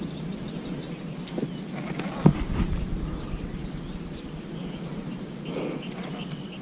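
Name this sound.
handling noise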